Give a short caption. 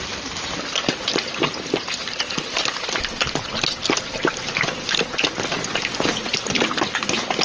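Water splashing and trickling, dotted with many small clicks and knocks.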